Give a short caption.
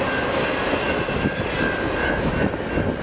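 Double-stack intermodal freight train's container-laden well cars rolling past at speed: a steady rumble and rattle of steel wheels on the rails, with a thin steady high ringing tone running through it.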